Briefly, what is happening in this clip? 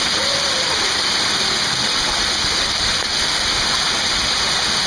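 Canyon waterfall pouring over rock into a pool: a steady rush and hiss of falling water and spray.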